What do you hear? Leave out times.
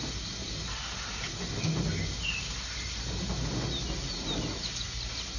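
Small birds chirping in short repeated calls over a steady hiss.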